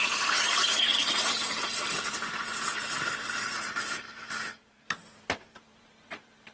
Splat! Cakes N Such - The Pulling of Espresso Shots
This is an audio recording of tamping fresh espresso grounds, pulling the shots, and then pouring them into a cup. This audio was captured in a small building in the morning.
Georgia, United States of America, 21 February 2020, ~10:00